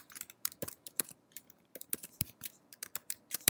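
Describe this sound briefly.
Typing on a computer keyboard: a quick, irregular run of key clicks.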